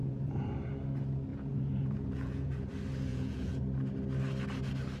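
A steady low hum from a running motor, even and unchanging throughout.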